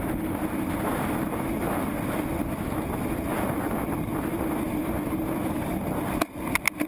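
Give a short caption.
Steady running noise of the vehicle carrying the camera as it travels along a street, a low hum under a constant rush of wind and road noise on the microphone.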